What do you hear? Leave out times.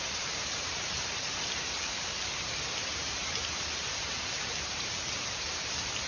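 Heavy rain falling steadily on wet asphalt and trees, an even hiss throughout.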